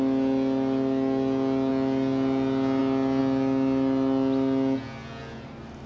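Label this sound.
ship horn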